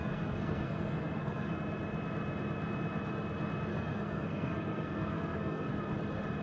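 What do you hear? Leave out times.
MAN Lion's City G CNG articulated bus, with its MAN E2866 gas engine and Voith gearbox, running under way.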